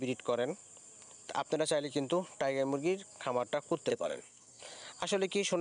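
A flock of hens in a crowded poultry shed calling, about five drawn-out pitched calls a second or so apart, over a steady high insect-like chirr.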